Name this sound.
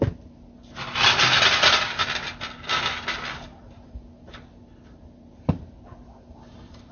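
snow shovel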